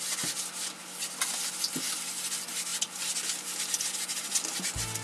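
Fast, dense scratching and rubbing of a hand on the floor, used to tease a cat into pouncing.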